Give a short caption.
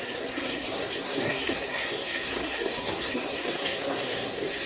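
Water running steadily.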